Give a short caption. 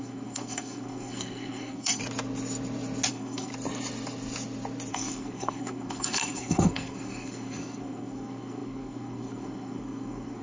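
Scattered clicks, taps and light metal knocks from a FED-4 rangefinder camera body being handled and its metal back cover taken off.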